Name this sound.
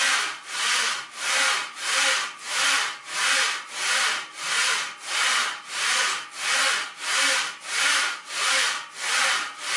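rasping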